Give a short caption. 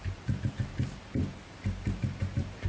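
A stiff brush being jabbed repeatedly onto a metal number plate to stipple on paint and rust.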